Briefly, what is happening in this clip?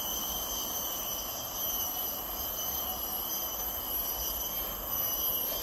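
A steady insect chorus in tropical forest: several constant high-pitched tones held without a break, over a low rumble.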